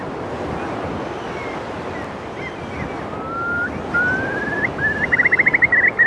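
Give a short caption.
Far Eastern curlews calling over small waves lapping at the shore.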